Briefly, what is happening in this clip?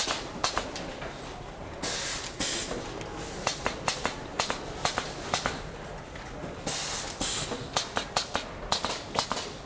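Power bank assembly-line work: a steady run of sharp clicks and taps as casings, boards and hand tools are handled.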